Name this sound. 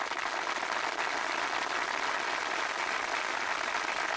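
audience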